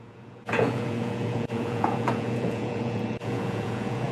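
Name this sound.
machine hum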